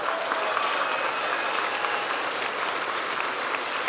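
Large crowd applauding steadily.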